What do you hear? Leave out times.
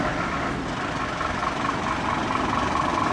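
Scania fire engine's diesel engine running as the truck drives past, with road traffic.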